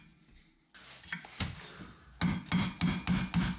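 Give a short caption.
Hammer striking a steel socket to drive a new driveshaft center support bearing into place.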